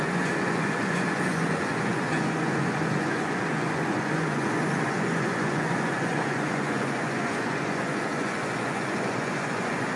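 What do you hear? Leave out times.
Diesel engine of a cabover semi truck running slowly at low revs while it backs a trailer in a straight line, heard as a steady low hum over steady outdoor noise.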